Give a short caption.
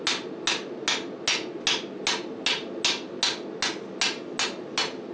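Hand hammer striking a red-hot flat steel bar on an anvil.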